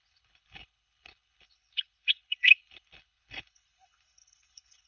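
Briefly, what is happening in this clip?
Small songbird calling.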